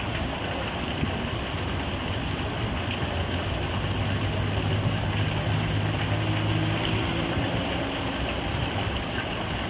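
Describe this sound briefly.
Heavy rain pouring onto flooded ground and standing water, a steady dense hiss and patter.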